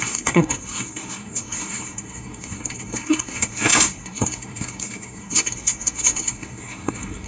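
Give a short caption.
Packing tape being ripped off a cardboard box: three loud rips.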